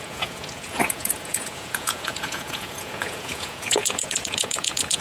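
Small dog being fed a treat: faint scattered clicks, then a quick run of light clicks, about nine a second, for just over a second near the end.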